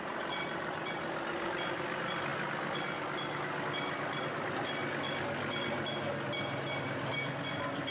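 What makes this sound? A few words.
diesel locomotive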